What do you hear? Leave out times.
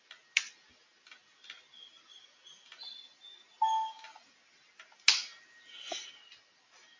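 Irregular clicks from a computer mouse and keyboard, about ten spread unevenly, as SAP screens are navigated.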